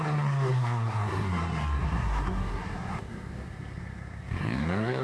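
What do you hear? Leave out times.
Mercedes-AMG GLB35 four-cylinder turbo engine blipped again and again through an aftermarket catless downpipe and valved catback exhaust. It runs as short rises and falls in pitch, in three runs with brief breaks, the first with the exhaust valves closed in comfort mode.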